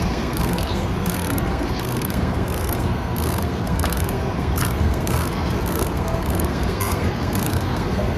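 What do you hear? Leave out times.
Rotating bezel of a Seiko 5 Sports SNZF15 dive watch turned by hand, giving short ratcheting clicks at uneven intervals.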